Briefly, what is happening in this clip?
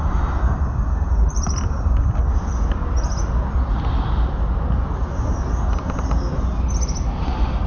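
Outdoor ambience: scattered short high chirps over a steady low rumble.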